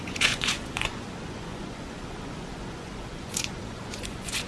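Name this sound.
orange peel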